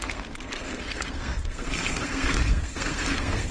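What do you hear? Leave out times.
Mountain bike rolling over a hard-packed dirt pump track: knobby tyres on dirt and wind rushing over the action camera's microphone.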